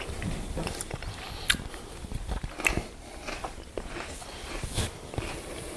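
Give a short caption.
Potato crisps being crunched and chewed, in scattered short crackly bites.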